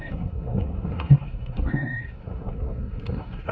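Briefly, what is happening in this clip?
Handheld metal-detecting pinpointer beeping fast in quick pulses as it is held against a target in a clod of wet clay.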